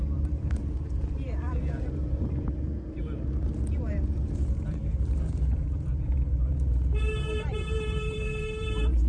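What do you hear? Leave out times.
Inside a car's cabin.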